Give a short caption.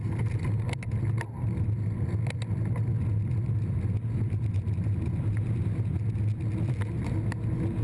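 Steady, loud riding noise from a mountain bike in motion, with wind and tyres rushing on the onboard camera's microphone and a few brief clicks from the bike over rough ground.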